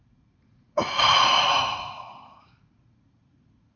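A person sighing once: a long breathy exhale that starts abruptly about half a second in and fades away over about a second and a half.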